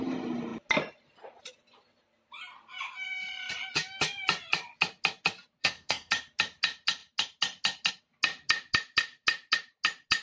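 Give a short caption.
Hand hammer forging a hot rubber-tapping knife blade on a steel plate.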